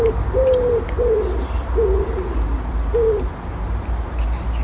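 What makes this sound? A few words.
pigeon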